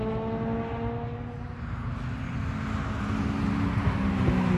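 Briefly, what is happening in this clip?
Several cars lapping a race circuit and passing one after another, their engines rising and falling in pitch as they accelerate, change gear and lift off.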